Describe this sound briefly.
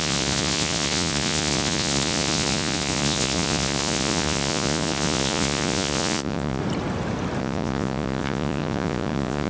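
Steady, even rushing noise.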